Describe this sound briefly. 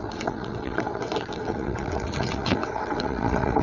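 Wind buffeting a phone microphone left on the ground, an uneven low rumble, with a few light clicks and taps.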